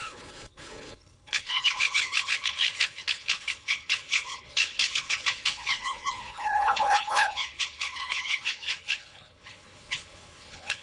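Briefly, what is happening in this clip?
A fox calling in a rapid chatter.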